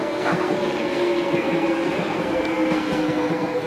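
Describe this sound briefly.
Alstom 1996 stock Jubilee Line deep-tube train running into the platform: its GTO inverter propulsion whines in several steady tones that slowly fall in pitch as the train slows, over the rumble of wheels on rail.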